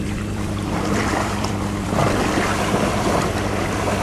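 Steady drone of a motorboat engine on the river, with a rush of wind and water noise that swells about a second in.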